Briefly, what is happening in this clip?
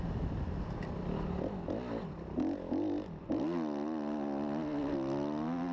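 Motocross bike engine revving under hard throttle, its pitch rising and falling.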